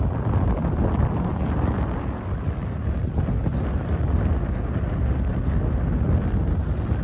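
Strong wind buffeting the microphone in a steady, loud low rumble, over wind-driven waves chopping on the lake.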